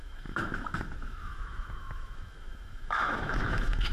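A bowling ball lands on the wooden lane with a thud about half a second in and rolls down it with a steady rumble. About three seconds in, a loud crash follows: the ball striking the pins.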